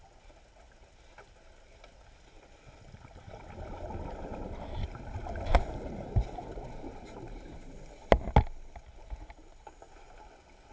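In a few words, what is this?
scuba bubbles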